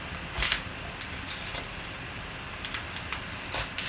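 A yellow paper envelope being torn and pulled open by hand: a handful of short rips and crinkles, the loudest about four seconds in.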